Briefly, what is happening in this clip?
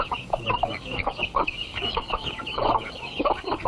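A flock of chickens clucking while feeding.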